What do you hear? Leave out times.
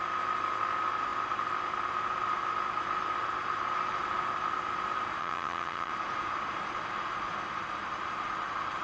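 Genuine Buddy 125 scooter's single-cylinder four-stroke engine under way.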